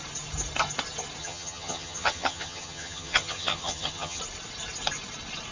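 Raccoon eating cat food from a dish: irregular crunching and clicking, loudest in a cluster of clicks between about two and four seconds in.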